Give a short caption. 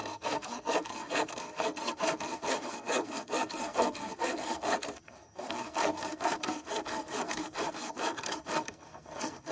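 Hand saw cutting through a bamboo pole: quick back-and-forth strokes of the toothed blade rasping through the wood, kept up steadily with a few brief pauses.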